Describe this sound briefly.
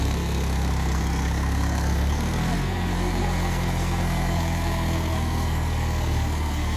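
Mahindra B-275 DI tractor's three-cylinder diesel engine running steadily under load, pulling a 7-foot Shaktimaan rotavator whose blades churn through the soil. The engine has been freshly overhauled.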